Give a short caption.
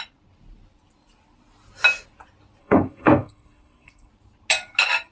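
Spoon and ceramic dishes clinking as soup is served from a serving bowl onto plates, with a few plates set down on a table: about eight separate short clinks and knocks.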